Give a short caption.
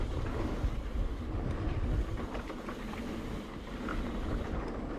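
Mountain bike riding down a dirt flow trail: wind rumbling on the microphone, tyres rolling over dirt and the bike rattling over bumps.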